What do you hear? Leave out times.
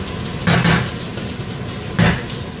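Kitchen pots and utensils knocking against each other: a few separate sharp clinks.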